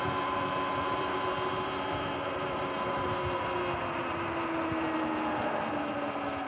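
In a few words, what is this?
electric motorbike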